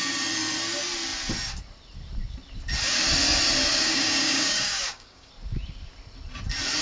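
Electric drill with a small 1/16-inch bit pre-drilling nail holes in the wooden box joints of a beehive hive body, running in three bursts of about two seconds each with short pauses between. The pilot holes keep the wood from splitting when the joints are nailed.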